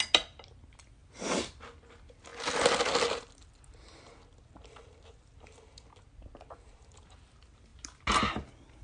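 Close-miked eating sounds: a few sharp clicks, then a loud noisy slurp of spicy noodles lasting under a second, about two and a half seconds in. Quieter sipping and chewing follow, with another short loud burst near the end.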